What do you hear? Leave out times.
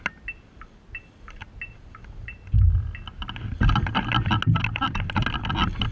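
Marching drumline playing: rapid sharp drum strokes on tenor drums and snares over low bass-drum hits.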